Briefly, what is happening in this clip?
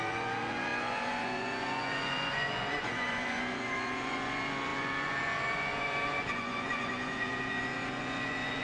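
BMW Z4 GT3 racing car's 4.4-litre V8 at full throttle, heard from inside the cockpit.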